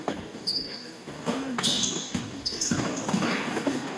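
Basketball game on a hardwood gym floor: the ball bouncing in repeated thuds, short high sneaker squeaks, and some players' voices.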